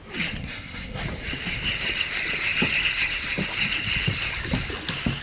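A spinning reel being cranked steadily as a hooked redfish splashes at the surface, with several short splashes in the second half. Wind rumbles on the microphone throughout.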